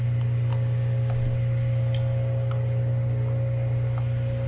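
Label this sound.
screwdriver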